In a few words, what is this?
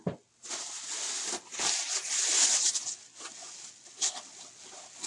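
plastic bag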